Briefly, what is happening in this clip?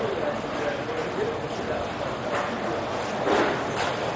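Roller hockey play in a large indoor rink: a steady background of skating and hall ambience, broken by several sharp clacks of sticks striking the puck, with faint shouts from the players.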